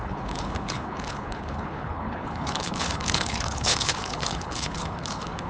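Plastic crisp packet (a Doritos bag) crinkling as it is handled, then a dense run of loud crackling about three seconds in as the bag is pulled open.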